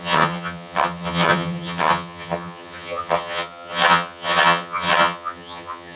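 Kitchen knife slicing a green bell pepper into strips on a cutting board: a series of sharp knife taps against the board, about one every half second, with a short pause around two and a half seconds in.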